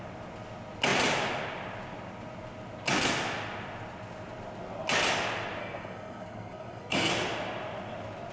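Pneumatic nailer on an automated wall-panel sheathing bridge driving nails into the sheathing: one sharp bang about every two seconds, each with a ringing decay.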